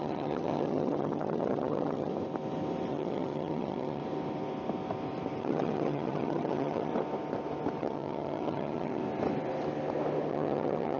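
Motorboat engine running steadily under way, with wind buffeting the microphone.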